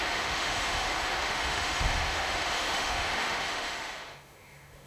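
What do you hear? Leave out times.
An engine runs steadily at idle with a low rumble.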